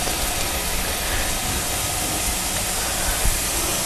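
Urad dal vadais deep-frying in hot oil: a steady sizzling hiss, louder for the first two seconds and then quieter. Just before the end, a short, louder sizzle flares up as a fresh portion of batter is dropped into the oil.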